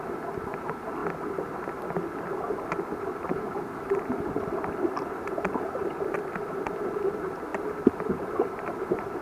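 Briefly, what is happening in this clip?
Steady, muffled water noise picked up by a submerged camera, dull and without any high end, with scattered small clicks and a few louder taps throughout.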